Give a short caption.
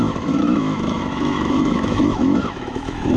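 Honda CR250R's 250cc two-stroke single-cylinder engine revving up and down again and again as the bike is ridden off-road.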